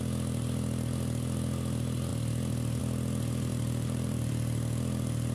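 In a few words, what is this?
motorcycle exhaust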